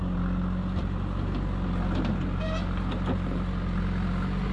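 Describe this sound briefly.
JCB backhoe loader's diesel engine running steadily as the backhoe digs earth and rock.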